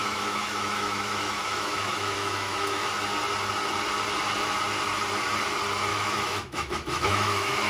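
Small electric mixer-grinder running steadily as it grinds ingredients for tomato achar, its motor held on by pressing down the cap. About six and a half seconds in it cuts out in a few quick stutters, then runs on.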